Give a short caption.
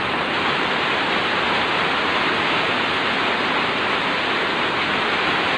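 Steady rain falling on garden plants and leaves.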